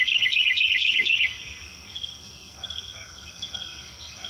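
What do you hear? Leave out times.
Birdsong.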